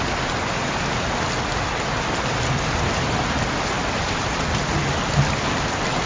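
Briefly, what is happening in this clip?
Steady rain with an even hiss, and a few sharp ticks here and there.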